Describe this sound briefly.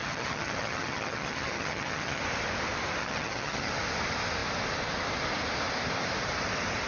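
Tortum Waterfall pouring into its plunge pool: a steady, dense rush of falling water with gentle slow swells.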